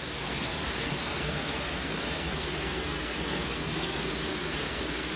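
Conveyor dishwasher running, its wash jets spraying hot water inside the tunnel onto a dish rack: a steady rushing hiss.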